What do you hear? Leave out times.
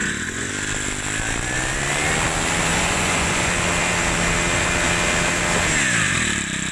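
Makita MEM427T four-stroke brushcutter engine running.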